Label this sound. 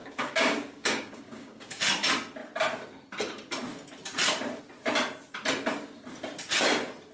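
tractor engine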